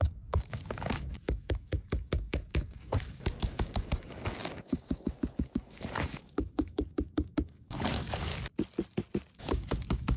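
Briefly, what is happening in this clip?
Fingertip tapping on the caps of fresh wild mushrooms.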